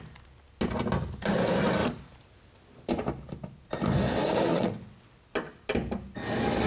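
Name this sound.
power driver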